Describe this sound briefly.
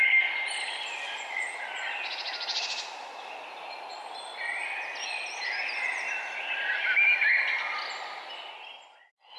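Small birds chirping busily over a steady background hiss.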